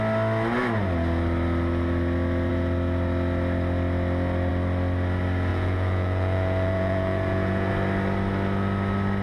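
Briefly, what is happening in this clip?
Citroën 2CV race car's air-cooled flat-twin engine running hard at high revs, heard from inside the stripped cabin.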